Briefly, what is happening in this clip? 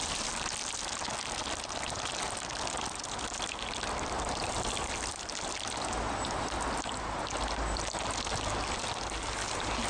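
Hot water pouring steadily from an electric kettle onto the frozen surface of a stone bird bath, a continuous trickle with many small splashes, to thaw the ice.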